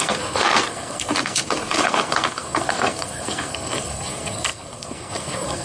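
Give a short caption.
A crinkly snack pouch rustling as fried mushroom chicharon is tipped out onto a plate, with irregular crunching and crackling as the pieces are handled and eaten.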